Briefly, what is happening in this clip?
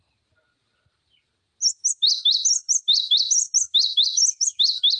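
Cinereous tit (gelatik batu) singing in six bursts of rapid, repeated high down-slurred notes.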